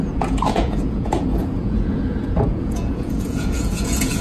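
A few light clicks and taps, then a wire whisk scraping softly around a saucepan as it stirs a thick flour-and-oil roux.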